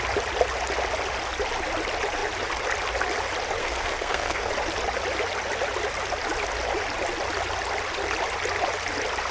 Genappe, Belgique - Ry d'Hez river
The Ry d'Hez river, flowing in a very bucolic landcape.